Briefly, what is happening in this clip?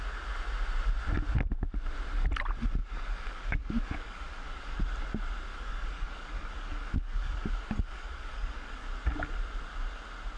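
Water of a cascading waterfall rushing and gurgling over rock right beside the microphone, with a deep rumble and many short knocks and splashes.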